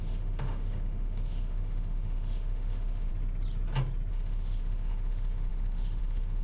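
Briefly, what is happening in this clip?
Water tanker truck's engine idling steadily.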